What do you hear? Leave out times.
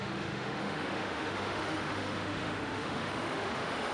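State police helicopter lifting off from a lawn and climbing away overhead, its rotor noise loud and steady throughout.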